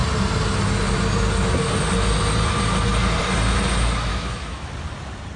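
Tuk-tuk (auto-rickshaw) engine running under way, with road and traffic noise coming in through the open sides of the cab. The rumble is loud and steady, then eases off about four seconds in.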